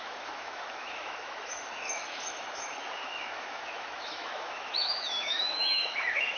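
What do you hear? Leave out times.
Steady rush of running water with birds singing over it.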